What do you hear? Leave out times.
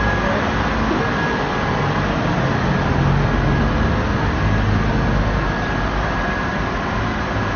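Steady hum of a BEE B23 vacuum ironing table's suction fan.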